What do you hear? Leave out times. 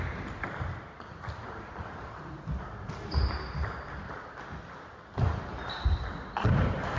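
Table tennis rally.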